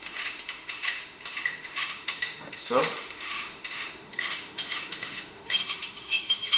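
Small metallic clicks and scrapes as the front cocking rod of an HonorCore TGR-series paintball marker is unscrewed and drawn out of the handguard, with a faint ringing of metal near the end.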